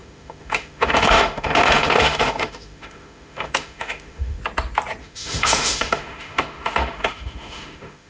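Scattered small clicks and light rustling as yarn stitches are lifted off the plastic pegs of a circular knitting machine and pulled through with a needle, loudest in a couple of short clusters.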